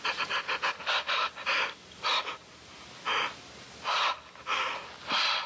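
A young man sobbing with gasping breaths: a quick run of short, catching sobs, then several longer sobs spaced further apart.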